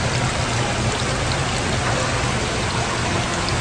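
Steady splashing and trickling of water running from the circulation pipes into live seafood tanks.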